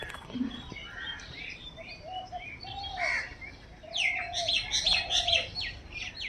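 Birds chirping, several calls overlapping. About three and a half seconds in, a quick run of short downward-sweeping calls repeats at about four a second.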